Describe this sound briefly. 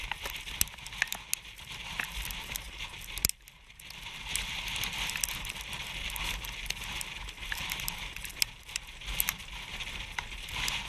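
Wind rushing over the microphone of a camera riding on a harness-racing sulky at speed, mixed with the horse's hoofbeats and the sulky wheels crackling over the dirt track.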